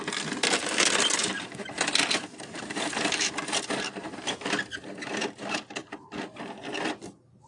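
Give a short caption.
Plastic toys rattling and clattering as they are handled, in dense rapid clicks.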